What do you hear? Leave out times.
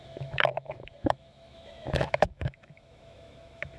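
Underwater sound in a large aquarium tank, heard from inside a submerged metal cage: a steady hum with scattered clicks and knocks.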